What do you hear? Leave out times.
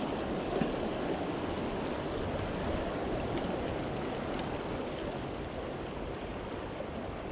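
Creek water rushing steadily over a rocky riffle.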